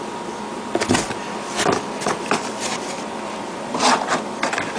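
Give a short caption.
A cat playing inside a cardboard box.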